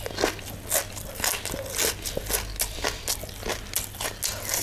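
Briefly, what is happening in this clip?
Crisp pani puri shells crunching and cracking as they are bitten, chewed and handled close to the microphone: a scatter of small crackles.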